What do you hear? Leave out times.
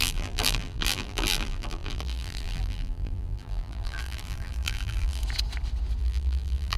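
Gloved hands handling the plastic evap hoses and fittings at the purge regulator valve.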